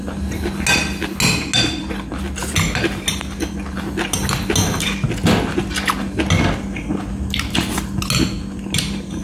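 Metal spoon and fork clinking and scraping against a ceramic plate, two loud clinks about half a second in and half a second apart, then lighter taps and scrapes throughout.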